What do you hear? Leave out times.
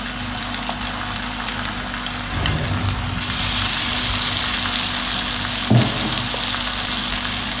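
Marinated fish pieces sizzling in a little hot oil on a flat tawa griddle.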